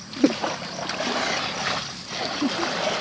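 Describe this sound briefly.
Shallow muddy floodwater splashing and sloshing as hands grope through it and a woven basket is pushed into it.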